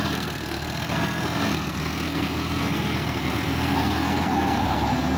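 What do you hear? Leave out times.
Sonalika DI-50 RX tractor's diesel engine running steadily as the tractor works through a flooded paddy field, its engine note rising and falling a little.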